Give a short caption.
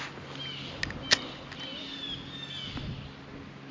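Small birds singing: many short chirping notes throughout.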